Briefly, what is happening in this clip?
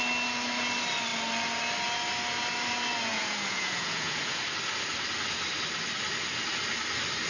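Electric magnetic-base drill boring a hole through a steel plate: a steady motor whine over cutting noise.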